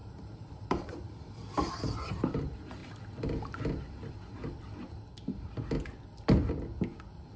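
Wooden spoon stirring and pressing a thick semolina, milk and caramelised-sugar halwa mixture in a nonstick wok: wet slapping and squelching with irregular knocks of the spoon against the pan, the loudest about six seconds in. The pressing is working through clumps of sugar that hardened when the cold milk went in.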